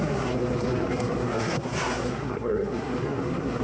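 Steady low engine hum under wind noise on the microphones, with faint voices. A sharp knock comes a little under two seconds in, followed by a brief rush of wind.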